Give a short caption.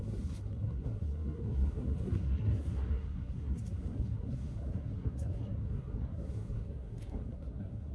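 Steady low rumble of a limited express train running on the rails, heard from inside the passenger car.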